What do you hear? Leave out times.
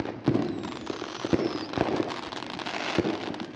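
Fireworks and firecrackers going off in a dense, irregular string of crackles and sharp bangs.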